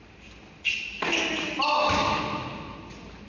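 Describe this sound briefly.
Tennis ball struck by rackets in an indoor arena, heard from the stands.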